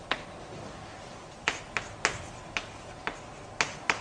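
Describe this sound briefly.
Chalk writing on a blackboard.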